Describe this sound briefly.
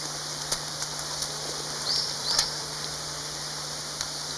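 Outdoor forest ambience.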